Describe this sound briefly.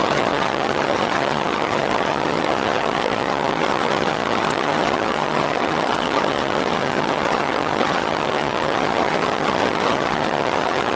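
Mountain stream rushing over rocks in a gorge: a steady, even hiss of running water.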